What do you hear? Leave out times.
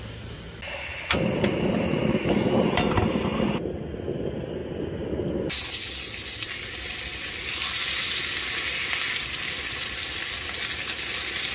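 Hamburger patties frying and sizzling in a cast iron skillet, a steady hiss heard in several short stretches, with a few sharp clinks or knocks between them.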